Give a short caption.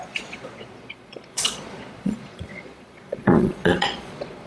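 Close-up chewing and wet mouth smacks of people eating soft Indian sweets, an irregular run of sharp little clicks and squishes.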